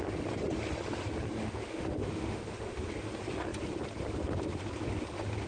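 A pontoon boat under way: its motor runs with a steady low hum, under gusting wind buffeting the microphone.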